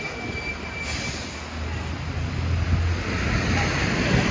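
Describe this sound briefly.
Low rumble of a heavy vehicle going past on a city street.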